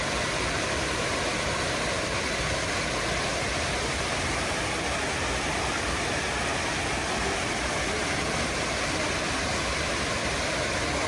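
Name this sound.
waterfall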